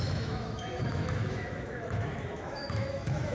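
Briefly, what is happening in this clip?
A basketball being dribbled and bounced on a hardwood gym floor during a pickup game, with sneakers squeaking briefly a few times, in a large echoing gym.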